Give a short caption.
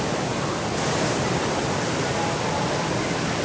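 Steady rushing of very large ocean waves breaking and whitewater churning.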